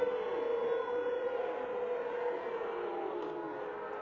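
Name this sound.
yell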